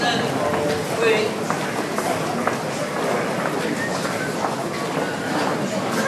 London Borough of Southwark, Greater London, UK - Evening Standard Vendors London Bridge Station
Duo by two Evening Standard Vendors during the evening rush hour.